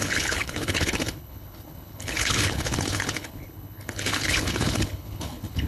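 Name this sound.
bird bathing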